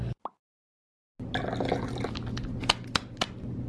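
After about a second of silence, a torn powder stick-pack is tapped and shaken out over a glass of water, giving a scatter of light clicks and crinkles as the powder falls in, over a low steady hum.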